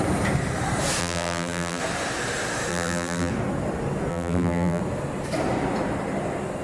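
Vintage New York City Subway train of R1, R4, R7A and R9 cars pulling out of an underground station at low speed, its wheels and motors running with a steady rumble. Two short hisses are heard, about half a second in and near the end.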